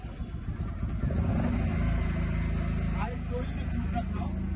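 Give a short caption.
A 7 kW Bajaj portable petrol generator starting.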